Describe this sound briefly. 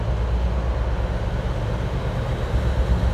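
Class 60 diesel-electric freight locomotive passing close by with a train of hopper wagons.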